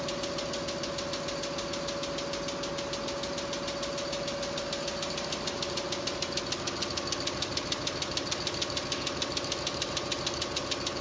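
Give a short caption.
Richpeace multi-needle quilting machine running at 400 rpm, its rows of needles stitching in a rapid, even clatter over a steady hum.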